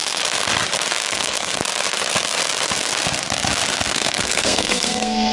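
Ground fountain firework spraying sparks: a steady hiss full of dense, rapid crackling pops.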